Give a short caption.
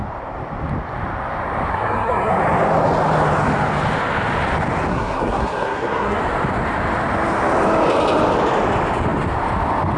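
Boeing 737-800's CFM56-7B turbofan engines spooling up to takeoff thrust for the takeoff roll, heard from behind the aircraft.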